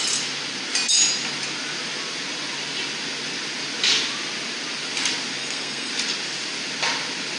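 Several sharp metal clinks and knocks of glassblowing tools and steel blowpipes against the bench's steel rails, the loudest, with a brief high ring, about a second in. A steady rush of the hot shop's furnaces and fans runs underneath.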